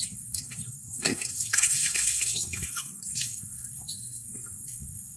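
Birth fluid from a farrowing sow splashing and trickling onto the pen floor in irregular splatters and drips, busiest in the first half, over a steady high hiss.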